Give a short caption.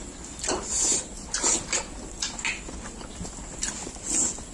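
Close-up eating by hand: wet chewing and lip smacks, with fingers squishing rice and chicken curry, coming as irregular short smacks.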